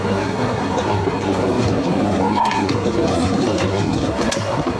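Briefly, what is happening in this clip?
Narrow-gauge mine railway locomotive running light along the track: a steady low hum and rumble of the loco and its wheels on the rails, with a few sharp clicks now and then.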